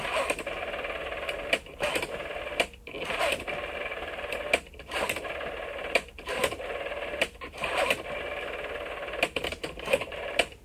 Phone: Rotary Dial
Rotary dialing on an old phone.
Phone, Rotary, Old-Phone